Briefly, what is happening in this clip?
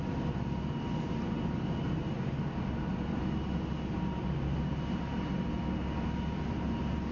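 Motorboat engines running steadily at speed: a continuous low rumble with a thin steady whine above it, mixed with the rush of wind and water as the hull runs through chop.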